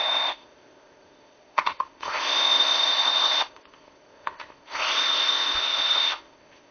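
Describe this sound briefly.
Scattered clicks and knocks from the plastic fuser unit of a Sharp AR-M700 copier being handled.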